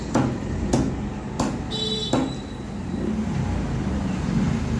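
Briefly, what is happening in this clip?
Heavy cleaver chopping chicken into curry-cut pieces on a wooden chopping block.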